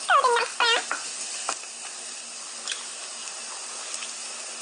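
Minced garlic frying in melted butter in a nonstick wok, a steady soft sizzle, with a few light taps of a wooden spatula. Two short, loud squeaks that bend in pitch come in the first second.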